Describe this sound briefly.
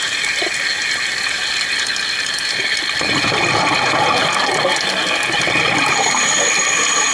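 Underwater recording on a scuba dive.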